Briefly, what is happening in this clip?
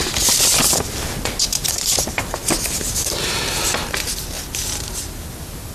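Paper rustling and crinkling with scattered small clicks, typical of a question slip being drawn and unfolded.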